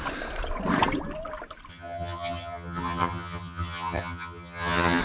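Water lapping and trickling against the hull of a small drifting fishing boat, with scattered small splashes and a low rumble underneath.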